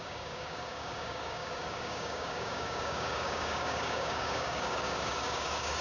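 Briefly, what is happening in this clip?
Volvo FH Globetrotter tractor-trailer approaching at speed, its diesel engine and tyre noise growing steadily louder as it nears.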